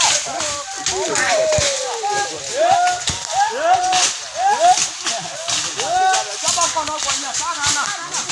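People's voices talking throughout, broken into short rising and falling phrases, with frequent small clicks and crackles over them.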